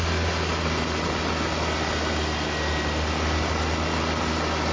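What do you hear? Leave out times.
Off-road vehicle engine running at a steady speed while riding, a low, even drone with little change in pitch.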